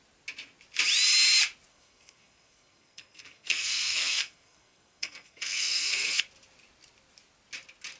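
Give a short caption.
Cordless drill-driver turning screws in a copier's metal frame, its motor whining in six short bursts. Between the bursts come scattered clicks and knocks of screws and parts being handled.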